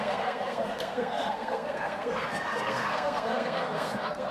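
Audience laughter from a congregation.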